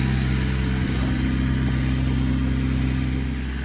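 Pressure washer's engine running steadily, a constant even hum with no water spraying.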